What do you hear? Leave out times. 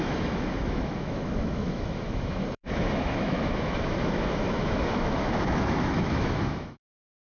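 Ocean surf washing and breaking at the shoreline in uneven swells, with wind noise on the microphone.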